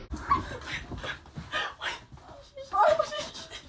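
Indistinct voices in short, broken bursts, mixed with scuffling and sharp knocks from people grappling.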